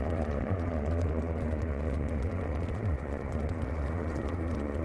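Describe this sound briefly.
The four rear-mounted Soloviev D-30KU turbofans of an Ilyushin Il-62M running at takeoff power as the airliner lifts off. The noise is steady and deep, with most of its weight in the low rumble.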